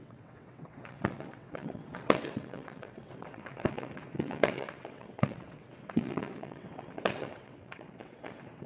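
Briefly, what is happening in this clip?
Fireworks exploding.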